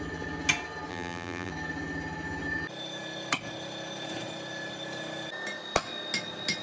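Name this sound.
hammer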